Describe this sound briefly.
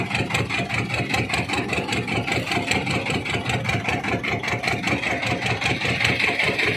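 Small fishing boat's engine running steadily at an even speed, a fast regular chugging that holds constant throughout.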